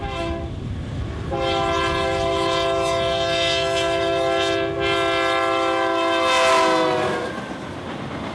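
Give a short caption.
A GE AC4400CW diesel locomotive's horn sounds in a few blasts, the last one long.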